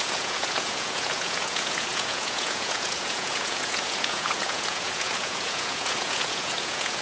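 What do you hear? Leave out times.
Steady rain falling on a surface: an even hiss dense with many small, separate drop impacts.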